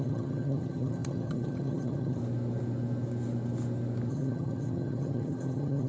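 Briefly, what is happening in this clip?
A steady low hum.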